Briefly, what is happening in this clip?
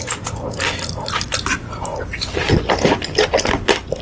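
Close-miked mouth sounds of eating watermelon hwachae: wet chewing, crunching of watermelon chunks and slurping of the fruit punch. A wooden spoon clicks and scrapes now and then in a plastic bowl.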